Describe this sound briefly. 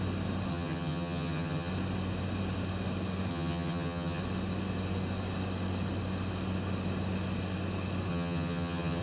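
Cabin drone of a small propeller plane in level cruise: a steady low hum from the engine and propeller over rushing air noise, unchanging throughout.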